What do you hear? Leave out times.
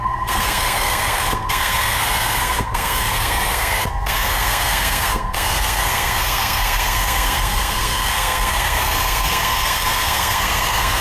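Gravity-feed paint spray gun hissing as it sprays paint.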